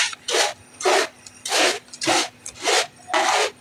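A cat scratching and digging in freshly poured cat litter in a plastic litter box: about seven short raking strokes, roughly one every half second.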